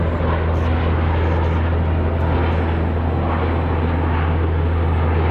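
V-22 Osprey tiltrotor flying overhead: a steady low drone from its proprotors and engines.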